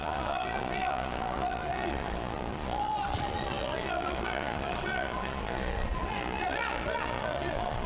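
Match ambience at a live soccer game: a steady crowd murmur with distant shouts from players and fans, and a couple of faint thuds of the ball being kicked about halfway through.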